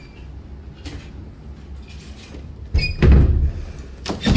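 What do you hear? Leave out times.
Closet doors being opened and shut by hand.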